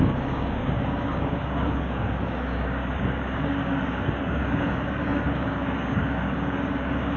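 Motorcycle engine running steadily under a constant rush of noise as the bike rolls slowly along.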